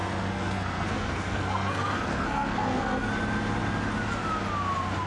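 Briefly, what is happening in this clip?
Steady engine and road noise inside a fire engine's cab.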